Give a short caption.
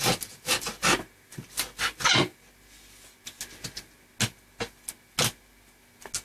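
Kitchen knife scraping and cutting a small fish on a plastic cutting board: irregular short scrapes and clicks of the blade along the fish and against the board.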